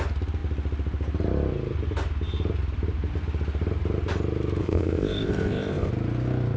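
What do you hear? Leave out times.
Yamaha R15 V3's single-cylinder engine running, with a couple of short throttle blips.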